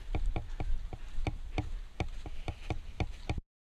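Quick, evenly spaced clicking, about four to five ticks a second, over a low rumble of wind on the microphone. The sound cuts off suddenly about three and a half seconds in.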